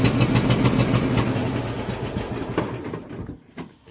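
Castle Garden ride-on mower's engine cranking on its electric starter, a rapid steady ticking, then slowing and dying away about three seconds in, followed by a couple of single clicks: the engine fails to keep running.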